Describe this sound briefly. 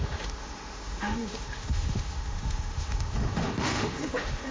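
Coins clinking as they are fed into a Japanese drink vending machine's coin slot.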